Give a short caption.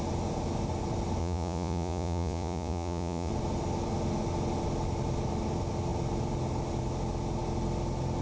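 Piper Arrow's four-cylinder Lycoming engine and propeller running steadily in flight, a constant drone during a low approach over a runway.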